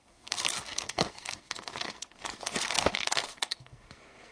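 Hands rummaging through a container of stored items: a run of rustling with a few sharp clicks, dying down near the end.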